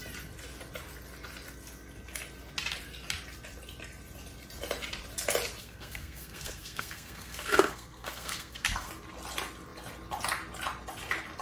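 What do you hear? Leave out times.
A dog chewing raw chicken: wet smacking and licking with sharp crunches scattered throughout.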